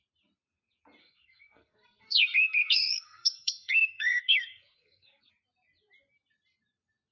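Chestnut-capped thrush (anis kembang) singing: a loud burst of sharp whistled notes, mostly quick downward sweeps, lasting about two and a half seconds from about two seconds in, with faint soft notes around it.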